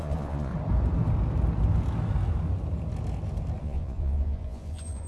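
Toyota 22R four-cylinder engine running steadily, a low rumble heard from inside the car.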